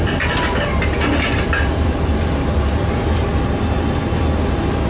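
A soft plastic curd pouch crinkling and crackling in the hands for about the first two seconds, over a steady low rumble that runs throughout.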